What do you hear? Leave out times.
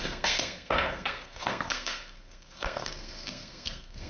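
Tarot cards shuffled by hand.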